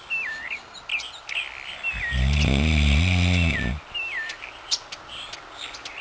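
A person snoring: one long, low snore about two seconds in. Steady high chirping runs underneath, with a few short falling chirps.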